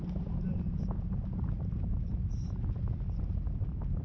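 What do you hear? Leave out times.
Steady wind buffeting the microphone of a camera on a parasail in flight: a constant low rumbling rush of airflow with no break.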